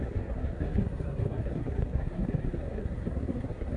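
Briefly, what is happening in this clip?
Wind and riding noise from a Honda Africa Twin CRF1000L motorcycle, heard at a helmet-mounted camera while it travels fast.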